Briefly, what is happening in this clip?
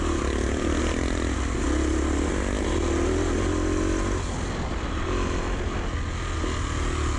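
Enduro dirt bike engine running under load, its pitch rising and falling again and again as it revs and shifts gears.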